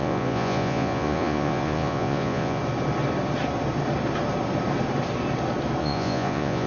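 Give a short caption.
Steady hum and hiss of shop refrigeration, the compressors and fans of freezers and refrigerated meat display cases.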